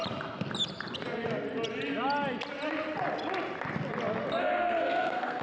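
A basketball bouncing repeatedly on a hardwood gym floor during live play, with short squeaks of sneakers and players' shouts mixed in.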